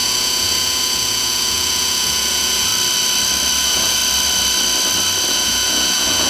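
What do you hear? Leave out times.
Power driver running steadily, driving a reamer-winged self-drilling screw through wood and into a steel square tube.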